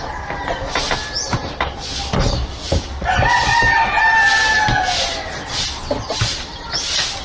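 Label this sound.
rooster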